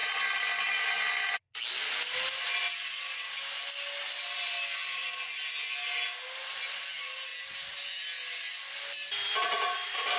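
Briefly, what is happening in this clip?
Angle grinder with a thin cut-off disc cutting into the crack of an aluminium wheel rim, its whine wavering under load.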